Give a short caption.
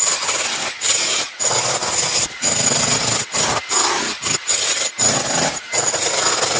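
Corded electric demolition hammer with a chisel bit breaking up a concrete slab.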